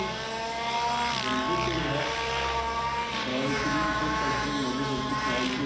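Gas-powered Miniature Aircraft Whiplash RC helicopter in aerobatic flight: its two-stroke petrol engine and rotors run with a steady, buzzing note whose pitch dips and recovers briefly a few times as the model is flung through its manoeuvres.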